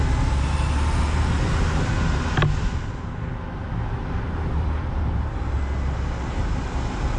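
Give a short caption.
Open-top Moke car driving, with a steady low rumble of engine, wind and road noise.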